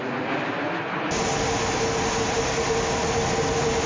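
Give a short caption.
Su-25 ground attack jets' twin turbojet engines running at power: a steady loud rush that changes abruptly several times as shots are cut together.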